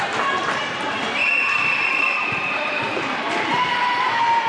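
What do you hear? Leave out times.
Volleyball players and spectators shouting and calling out in a large, echoing sports hall, with the ball being hit and bouncing. A few brief high squeaks cut through the voices.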